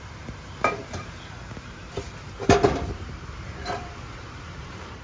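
A few separate metal clinks and clunks as a heavy brake rotor and hub is turned over and set down on a metal bench and a steel punch is handled, the loudest nearly three seconds in, some of them ringing briefly.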